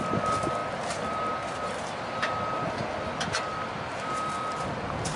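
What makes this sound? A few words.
back-up alarm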